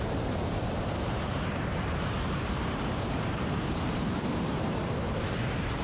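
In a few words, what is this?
wind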